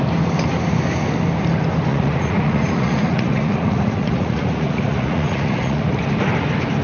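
A steady low engine drone, with a second, slightly higher tone joining it a few seconds in.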